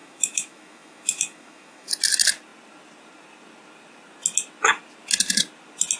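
Computer keyboard typing: keys clicking in short irregular bursts with pauses between them.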